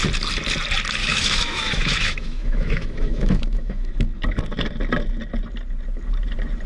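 Strong wind buffeting the microphone with a constant low rumble, while choppy water rushes and splashes against a Sunfish sailboat's hull as it sails heeled over. A loud hiss of spray runs from about half a second to two seconds in, followed by repeated sharp slaps of water on the hull.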